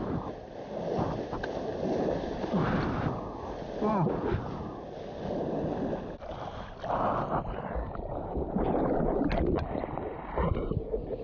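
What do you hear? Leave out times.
Breaking surf and whitewater rushing and splashing right against a GoPro held in a surfer's mouth, so the water sound is close and surging.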